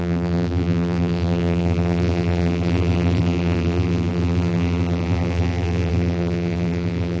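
Steady low rumble of a motor vehicle engine running in the background, with a few faint short high chirps.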